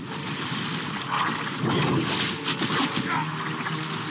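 Running water rushing and splashing, a steady wash of noise that grows a little louder about a second in.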